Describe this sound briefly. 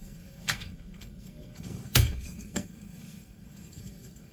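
Scattered small clicks and handling noises of hands working an old steering wheel cover off the wheel.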